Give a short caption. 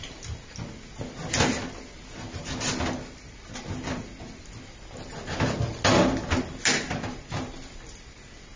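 Scattered knocks and clatters.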